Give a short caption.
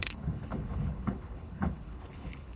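Small stones and a glass shard clinking and ticking together as pebbly gravel is handled.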